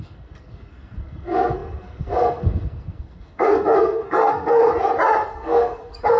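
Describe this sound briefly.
A dog barking in short, repeated barks.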